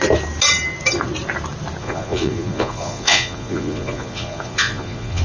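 A metal spoon clinking a few times against a stainless steel pot of boiling vegetables, the strikes in the first second ringing briefly, over a faint low steady hum.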